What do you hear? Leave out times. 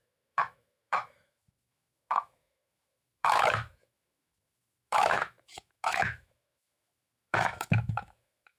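Green Speed Stacks sport-stacking cups clacking as they are set down, stacked into pyramids and brought back down: a string of separate sharp plastic clacks at an uneven pace.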